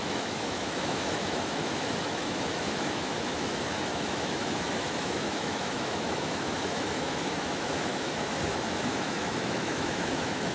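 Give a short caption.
Loud, steady rush of river water pouring through whitewater rapids, unchanging throughout.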